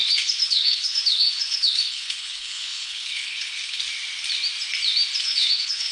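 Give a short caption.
Small wild birds calling faintly in a forest.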